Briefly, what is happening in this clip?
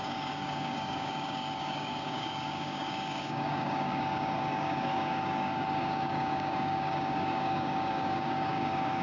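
A 200-litre vacuum homogenizer emulsifier mixer running on water.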